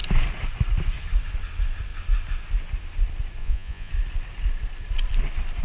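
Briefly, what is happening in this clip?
Uneven low rumble and thumping of wind buffeting and ride vibration on an action camera's microphone as a bicycle rolls along a rough, patched street, with a few light rattles from the bike.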